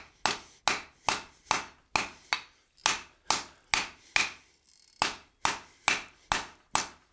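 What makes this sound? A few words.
hammer on anvil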